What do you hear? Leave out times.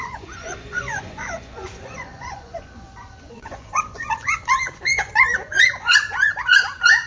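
Puppies eating from a shared bowl of soft rice-and-pig-liver porridge, with wet smacking and lapping.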